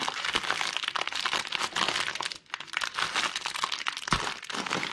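Thin plastic bag of LEGO pieces crinkling and crackling as hands pull it open, with a short pause about two and a half seconds in.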